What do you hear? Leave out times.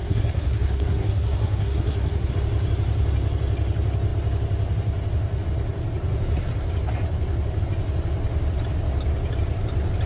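Steady low drone of an International semi-truck's MaxxForce 13 diesel engine and road noise, heard inside the cab while cruising at highway speed.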